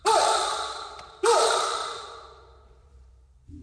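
A metal percussion instrument struck twice, a little over a second apart. Each stroke gives a bright crash that dips briefly in pitch and rings out, fading over about a second and a half. A low sustained tone enters near the end.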